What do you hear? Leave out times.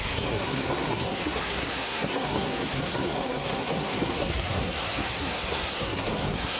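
Mountain stream rushing over rocks: a steady, loud rush of water, with wind on the microphone.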